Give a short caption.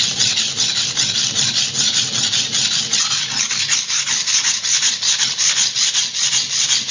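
Steel knife blade scraping back and forth on the coarse side of a cheap wet whetstone in rapid, regular sharpening strokes.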